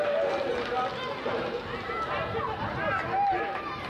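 Many overlapping voices shouting and calling on a football pitch, mostly high children's voices, with one louder shout about three seconds in.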